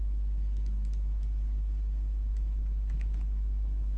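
A handful of scattered computer mouse and keyboard clicks, with a quick cluster about three seconds in, over a steady low hum.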